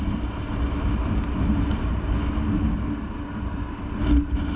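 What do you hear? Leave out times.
Motorcycle running under way through city traffic, a steady low engine and road noise that rises and dips a little with the throttle.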